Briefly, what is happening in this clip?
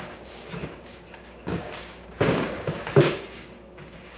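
Cardboard boxes being handled and set down on a wooden floor.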